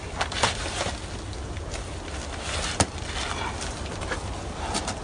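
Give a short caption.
Scattered scuffs and taps of a climber's rubber-soled climbing shoes and hands against a rock boulder during a climb.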